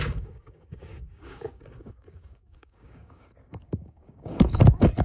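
A dog sniffing and licking at a phone lying under a door, its nose right against the microphone: a few short sniffs at first, then a quick run of loud sniffs and licks near the end that stops abruptly.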